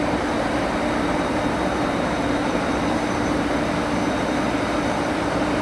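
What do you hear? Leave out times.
Diesel locomotive engine running steadily.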